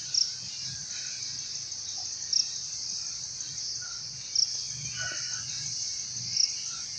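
Steady high-pitched drone of insects in woodland, with a short brighter chirp repeating about every two seconds.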